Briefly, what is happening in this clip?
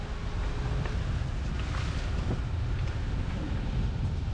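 Dacia Duster driving along an unsurfaced green lane: a steady low rumble from the vehicle and the rough track, overlaid with wind buffeting the microphone, and a few faint knocks.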